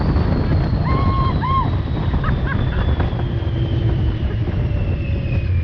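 Strong wind rushing over the microphone and a low rumble as a Test Track ride vehicle runs its open-air high-speed loop. A high whine falls steadily in pitch throughout, and a couple of short whoops from the riders come about one and a half seconds in.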